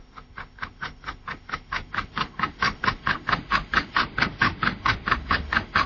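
Clock ticking fast and evenly, about four or five ticks a second, growing steadily louder.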